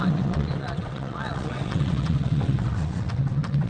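Mercury Mountaineer SUV's engine running loudly as it drives up and pulls into a parking space, a deep steady rumble: loud enough to hear from a mile away. The engine is so tired that it is expected to stall if the car stops.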